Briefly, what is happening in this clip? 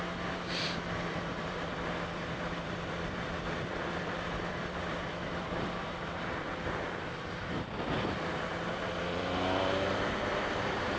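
Motorcycle engine running at a steady cruise under a rush of wind noise.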